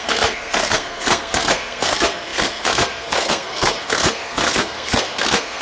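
Hot Wheels Roto Revolution playset: a die-cast toy car whizzing round the plastic loops and through the battery-powered boosters, the boosters' spinning wheels zipping it along. It makes a fast run of regular whooshes, about three or four a second, as the car keeps lapping.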